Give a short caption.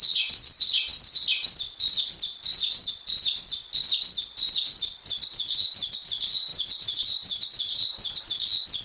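Asian pied starling (jalak suren) chirping without let-up.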